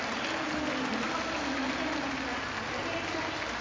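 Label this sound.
crowd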